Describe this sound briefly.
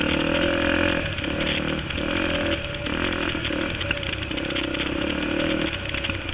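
KTM 250 XC-F four-stroke single-cylinder dirt bike engine running at low revs, the throttle opened and closed in short spells, with the bike rattling over rough singletrack.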